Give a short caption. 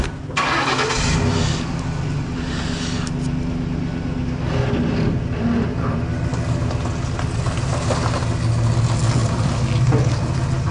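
A vehicle's engine running at low speed while it slowly pulls a flatbed trailer out from under an engine hanging on a hoist.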